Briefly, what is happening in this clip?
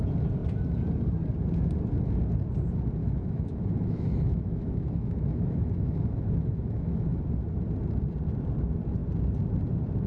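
Steady, loud low rumble inside the cabin of an Airbus A330-200 taxiing on the ground: engines at low taxi power and the undercarriage rolling over the taxiway.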